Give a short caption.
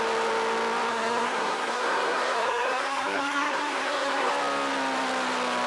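Yamaha R1 motorcycle inline-four engine running hard in a lightweight open sports car. Its pitch climbs steadily through each gear and drops back at the shifts.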